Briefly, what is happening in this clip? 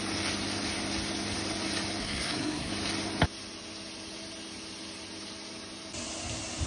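Kitchen cooking sounds in several short cuts: a steady hiss over a low hum.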